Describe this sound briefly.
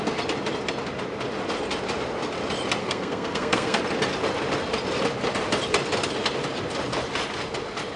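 Train running along the rails, its wheels clattering over the track with many irregular clicks above a steady drone.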